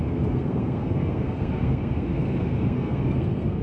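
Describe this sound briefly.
Cabin noise inside an N700-series Shinkansen car running at high speed: a steady low rumble.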